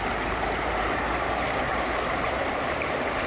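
Steady rushing of a glacial river's current, the river running high.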